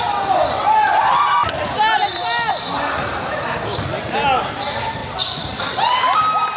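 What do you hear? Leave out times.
Gym sounds of a youth basketball game: a basketball bouncing on the court floor amid overlapping shouts and chatter from players and spectators, echoing in a large hall.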